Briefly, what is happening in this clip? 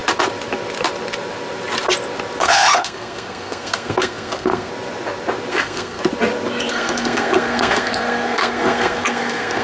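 Pneumatic impact wrench run in short bursts to back bolts out of an outboard powerhead.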